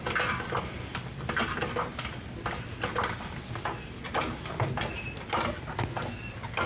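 Scattered light metal knocks and clicks, irregular and about one or two a second, as a steel radius arm is shifted and pushed against its frame mount and bushings.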